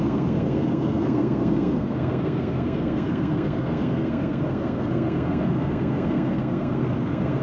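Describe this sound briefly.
Boeing 737-700 cabin noise during the climb: a steady, loud rush of CFM56 engine and airflow noise heard from a seat behind the wing.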